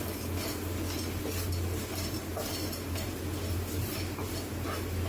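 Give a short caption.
Whole spices (black peppercorns, cloves, green cardamom pods and cinnamon bark) dry-roasting on a flat non-stick pan as a spatula stirs them: irregular light clicks and taps of spatula and spices on the pan, over a steady low hum.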